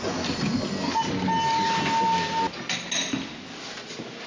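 Old apartment-building elevator running in its shaft, rattling, with a high steady squeal for about a second and a half and a few sharp clanks about three seconds in.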